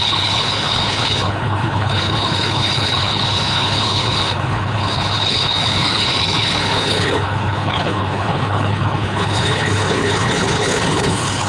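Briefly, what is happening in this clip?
Wood lathe running with a steady hum while a hand-held turning chisel scrapes and cuts the spinning wooden piece.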